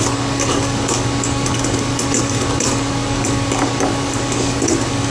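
Scattered small metallic clicks of steel tweezers and a tiny retard gear train being nudged against the metal parts of a camera leaf shutter, the loudest about two and a half seconds in, over a faint steady hum.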